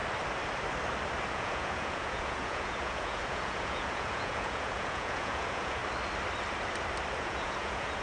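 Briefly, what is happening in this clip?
Steady outdoor background hiss with a few faint, short high bird chirps.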